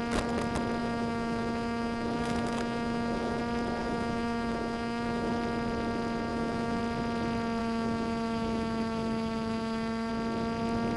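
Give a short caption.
Steady, unchanging hum of an FPV flying wing's electric motor drive with a string of overtones, heard through the onboard audio feed and dotted with a few brief clicks of radio static.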